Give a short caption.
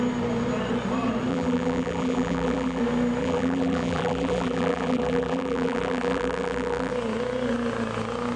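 Chevrolet Silverado HD turbo-diesel pickup engine held at full throttle under heavy load as it pulls a weight-transfer sled, running steadily at high revs with little change in pitch.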